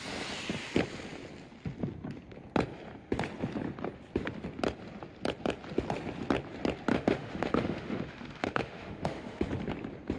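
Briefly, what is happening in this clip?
Neighbourhood fireworks going off: a dense run of sharp cracks and bangs throughout.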